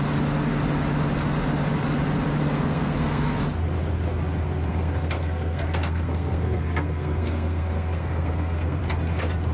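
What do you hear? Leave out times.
Lockwood potato harvester running behind its tractor: a steady, loud machinery drone.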